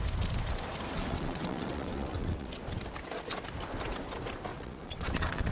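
Wind buffeting the microphone, with ocean swell surging and washing over the rock ledge below and scattered light clicks.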